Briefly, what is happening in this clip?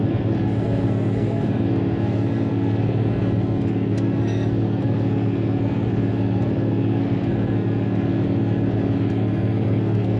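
Caterpillar motor grader's diesel engine running steadily, heard from inside the cab.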